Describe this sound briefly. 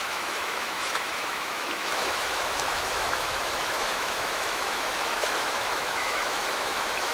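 Shallow, fast river rushing over a stony bed: a steady wash of water noise, with a few brief clicks and knocks here and there.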